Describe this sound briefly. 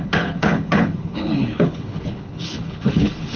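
A hammer tapping a wooden window-return frame into its opening to bring it flush. The light taps come in short quick runs with pauses, a run of about seven early on and several shorter runs later. Softer rubbing sounds come between the runs.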